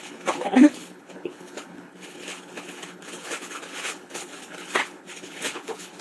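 Kitchen knife cutting and trimming a cabbage head over a cutting board: scattered crunches, taps and leaf rustles over a steady low hum, with one brief louder sound about half a second in.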